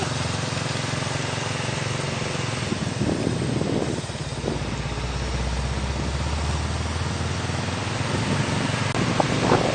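Hino truck's diesel engine running steadily at low speed as the truck moves off laden with an excavator.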